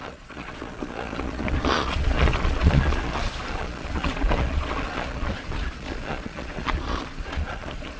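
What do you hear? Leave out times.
Mountain bike riding down a rough trail: tyres crunching over dirt and rocks, with the chain and bike parts rattling in short clicks and wind buffeting the microphone in a low rumble.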